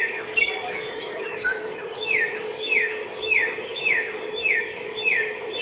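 Bare-throated whistler singing: a few high, quick notes at first, then a long run of short down-slurred whistles repeated a little under twice a second.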